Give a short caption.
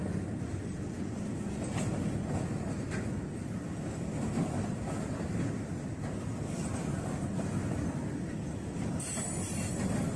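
Freight train of open box wagons and covered hopper wagons passing close by, its wheels rumbling along the rails and clacking over the rail joints, with a thin high wheel squeal.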